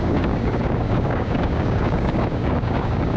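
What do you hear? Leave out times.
Honda Navi scooter's small single-cylinder four-stroke engine pulling away.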